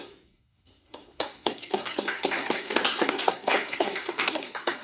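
A small group clapping: a brief round of applause of many overlapping hand claps that starts about a second in. A single sharp click comes just before it.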